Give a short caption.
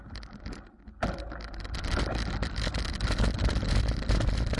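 Loud, steady noise of a mountain bike rolling fast over a gravel road: tyres on gravel and bike rattle mixed with wind buffeting the camera's microphone.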